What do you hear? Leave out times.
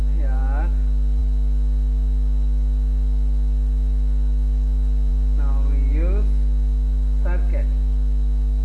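Loud, steady electrical mains hum: a low buzz with a stack of overtones, with a few faint, brief sounds over it.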